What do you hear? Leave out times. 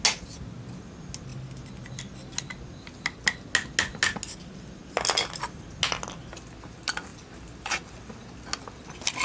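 A screwdriver and pick working at a metal valve part clamped in a bench vise.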